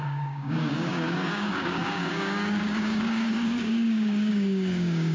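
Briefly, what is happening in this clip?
BMW E30 rally car engine working hard at high revs.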